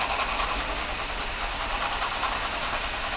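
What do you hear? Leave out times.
Sharp-tipped colored pencil shading on paper: a faint, steady scratching as a light layer is built up.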